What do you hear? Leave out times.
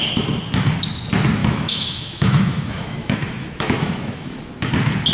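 Basketball bouncing and players' sneakers squeaking on a hardwood gym floor during a shooting drill: a steady run of ball thumps mixed with many short, high-pitched sneaker squeaks.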